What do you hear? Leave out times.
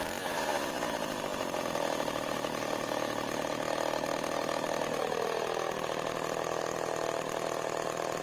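Homelite Super XL two-stroke chainsaw running after standing unused for weeks.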